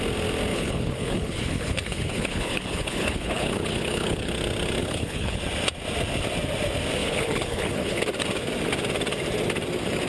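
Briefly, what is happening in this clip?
Go-kart engine heard from the driver's seat, running hard with its pitch rising and falling as the driver eases off and accelerates through the corners, under a steady rush of noise.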